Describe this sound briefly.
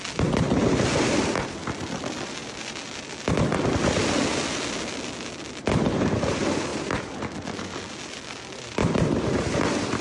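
World Class 'Passenger Princess' 16-shot, 200-gram consumer firework cake firing.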